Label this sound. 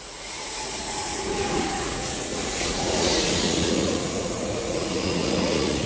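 train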